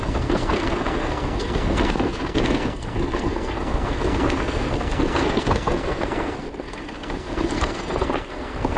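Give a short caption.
Mountain bike descending a dirt and gravel trail: wind buffeting the action-camera microphone, tyres rolling over the loose surface, and frequent small knocks and rattles from the bike over bumps.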